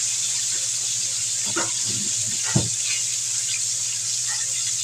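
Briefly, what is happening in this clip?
Breaded chicken pieces deep-frying in hot oil in a wok: a steady sizzle, with a few sharp clicks and pops scattered through it.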